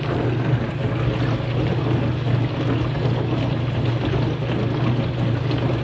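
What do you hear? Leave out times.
Kenmore dishwasher running a clean cycle: a steady motor hum under the rush of water spraying inside the tub.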